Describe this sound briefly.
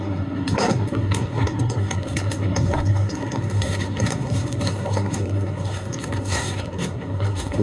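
Close-mic eating sounds: wet chewing and lip smacking, with soft squishes and clicks as biryani rice and liver curry are mixed and scooped by hand.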